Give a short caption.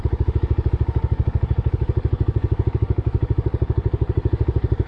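FPV racing quadcopter's motors and propellers buzzing steadily.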